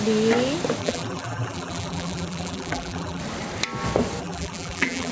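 Belacan and lemongrass sizzling in a large steel wok while a metal spatula stirs and scrapes them, with one sharp metallic clang about four seconds in.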